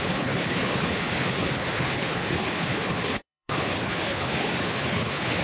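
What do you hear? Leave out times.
Heavy rain pouring onto a wet street, a steady dense hiss.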